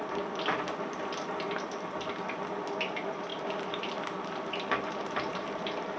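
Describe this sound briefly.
Pakora batter deep-frying in hot oil in an iron karahi: a steady sizzle with scattered sharp pops, growing slightly louder as more pieces go in, over a steady low hum.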